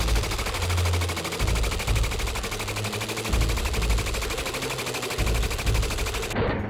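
Chopped-down RPD light machine gun in 7.62x39 with a Dead Air Wolverine PBS-1 suppressor firing on full auto. A few quick shots come first, then one long continuous burst at a steady rapid rate that stops about six and a half seconds in.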